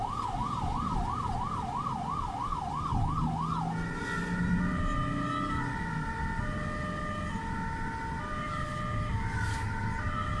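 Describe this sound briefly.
Emergency-vehicle sirens in an ambulance convoy with police escort.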